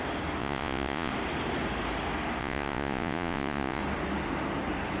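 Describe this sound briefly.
Steady low drone of TEM18V diesel shunting locomotive engines running, as one slowly brings a passenger train along the platform.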